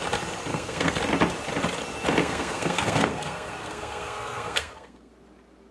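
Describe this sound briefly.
KitchenAid electric hand mixer running on low, its beaters whipping milk chocolate ganache in a glass bowl with an uneven, fluctuating noise.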